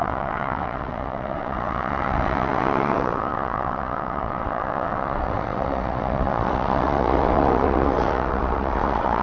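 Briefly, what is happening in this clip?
Passing road traffic.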